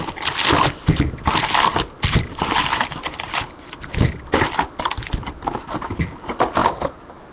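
A 2011 Bowman Draft cardboard hobby box is opened and its foil card packs are pulled out and stacked. The result is irregular crinkling and rustling, with light taps and knocks.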